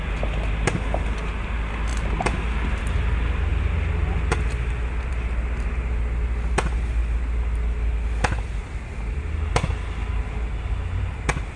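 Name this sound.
Roman candle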